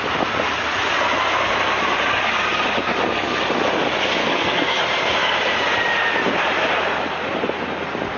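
Twin jet engines of an Airbus A330 on landing approach, passing close by: a loud steady rushing noise with a high whine that rises and then falls in pitch as it goes past. It eases off slightly near the end.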